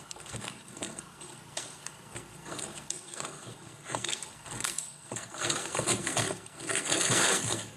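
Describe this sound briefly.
Hands fitting geared-motor wheels to a plastic robot base plate: irregular clicks and light knocks of plastic and metal parts.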